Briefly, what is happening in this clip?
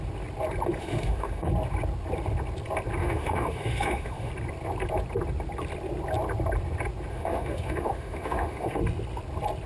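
Water splashing and lapping against the hull of a Libra sea kayak under way.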